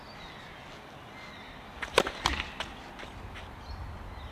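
A tennis serve: a sharp pop of racket strings hitting the ball about two seconds in, with a second crack just after and a few fainter knocks.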